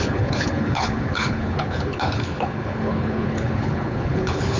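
Metal spoon scraping and clinking against a ceramic bowl, scooping up the last of the chili: a quick run of short scrapes over the first two and a half seconds, then another near the end.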